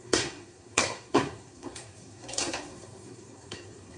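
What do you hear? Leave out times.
Aluminium pressure cooker lid being unlocked, twisted open and lifted off the pot: about six sharp metal clanks and knocks.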